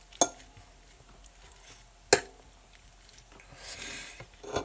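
Two sharp clicks of cutlery against a plate, about two seconds apart, then a brief soft rustle and a few small clicks near the end.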